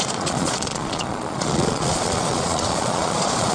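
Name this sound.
bathing bird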